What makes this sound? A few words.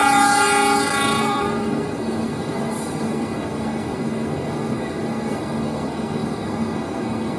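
train horn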